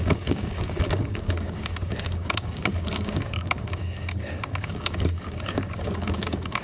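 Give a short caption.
Gravel bicycle rolling over a gravel road: tyres crunching, with frequent rattling clicks over a steady low rumble.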